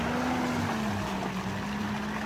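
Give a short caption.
A 4x4 off-road vehicle's engine pulling under load.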